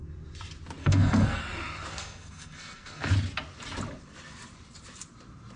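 A heavy Group 31 battery being shifted and pushed into its tray in a skid steer's engine bay: a loud clunk about a second in with a short scrape, then two softer knocks a little after three and four seconds.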